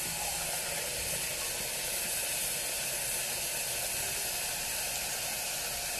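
Steady hiss of liquid nitrogen boiling off in copper LN2 pots after a pour.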